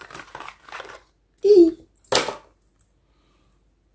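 Packaging rustling and crinkling as a small perfume-oil box is opened and the bottle slid out, faint and lasting about a second, followed by a brief vocal sound and a short sharp hiss-like noise a little past halfway.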